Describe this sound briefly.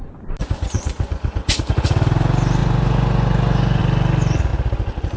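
A small engine running with a fast, even pulse.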